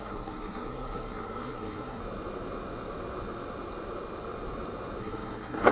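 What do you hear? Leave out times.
Steady road and engine noise of a car driving through a blizzard, heard from a dashcam inside the cabin.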